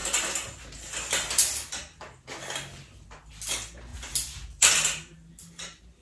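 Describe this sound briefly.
Metal curtain grommets clicking and scraping along a metal curtain rod, with the rustle of sheer curtain fabric being handled, in short irregular bursts.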